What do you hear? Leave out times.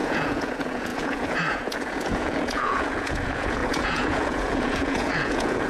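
Mountain bike riding down a rocky trail: a steady rumbling rush from tyres rolling over loose stones, broken by frequent sharp knocks and rattles as the bike hits rocks.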